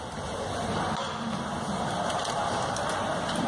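Small objects being handled on a lab bench over a faint steady room hiss: one sharp click about a second in, and a few light ticks around it.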